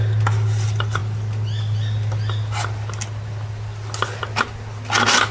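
Plastic bottle being handled, with scattered small clicks and a short crackle of plastic about four and a half seconds in, the loudest moment. Birds chirp faintly in the background over a steady low hum.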